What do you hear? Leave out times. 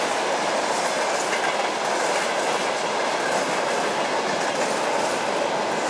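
Long freight train of tank cars, boxcars and enclosed car-carrier wagons rolling past: a steady, loud noise of steel wheels running on the rails.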